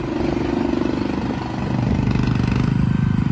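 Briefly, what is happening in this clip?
MachPro MP-S300 tracked mini skid steer loader's engine running steadily as the machine drives and turns.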